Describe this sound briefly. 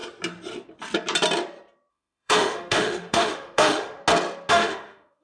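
Ball-peen hammer beating the dents out of a sheet-metal Ford tractor air cleaner cover laid over a cast-iron differential housing.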